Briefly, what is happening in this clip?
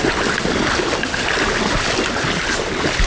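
Shallow river water splashing as a hooked fish thrashes at the surface close in, with wind buffeting the microphone and scattered sharp clicks.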